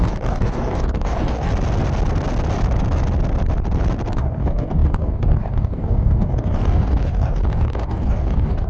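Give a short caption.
Wind buffeting the microphone over the steady running noise of a moving passenger train.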